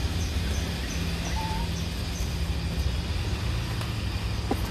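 Steady low outdoor rumble, with a faint run of short high chirps, about three a second, that stops about two and a half seconds in, and a single short chirp about one and a half seconds in.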